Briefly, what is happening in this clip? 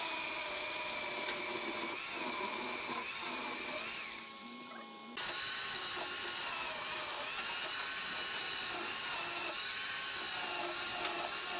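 Chainsaw cutting down through the curved edge of a very thick wooden slab, its whine wavering in pitch as the chain bites.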